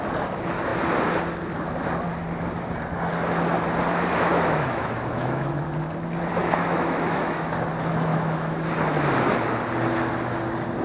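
Small waves breaking and washing up a sandy beach in repeated surges, with wind buffeting the microphone. Under it a motor hums steadily; its pitch dips about four and a half seconds in, comes back up, and drops again near the end.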